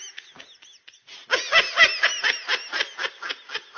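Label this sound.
laughter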